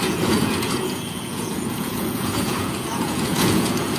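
Road traffic din, with a minivan's engine coming close as it drives over the crossing and up the road.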